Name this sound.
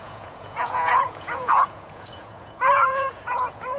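dog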